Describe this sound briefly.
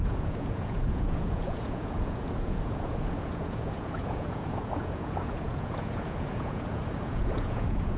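Crickets chirping.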